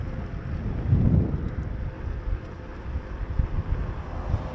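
Wind buffeting the microphone of a bicycle rider moving at speed: a low, uneven rumble with a stronger gust about a second in.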